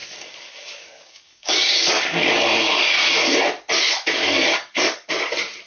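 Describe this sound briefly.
A person with a heavily congested, snotty cold blowing their nose.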